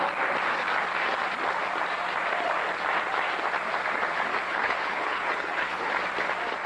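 A roomful of people applauding, a dense, steady clatter of clapping that tapers off a little near the end.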